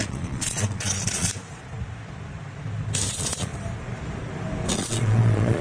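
Stick (arc) welder striking short tack welds on a steel wrench: three brief bursts of arc crackle and hiss, about half a second in, around the middle and near the end, over a steady low hum.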